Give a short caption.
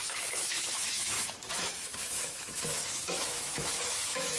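A loud clatter and churn as whole eggs are dropped into a glass blender.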